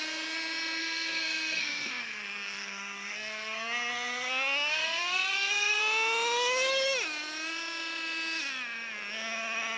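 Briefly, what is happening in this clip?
Traxxas Revo 3.3's two-stroke nitro engine running during break-in.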